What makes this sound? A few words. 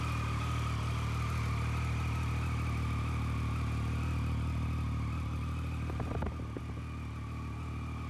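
motorcycle engine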